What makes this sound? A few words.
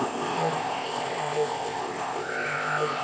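melody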